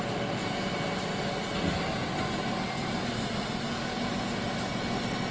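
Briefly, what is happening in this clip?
Diesel engines of a Claas Arion 840 tractor and a JCB 435S loading shovel running steadily at a silage pit.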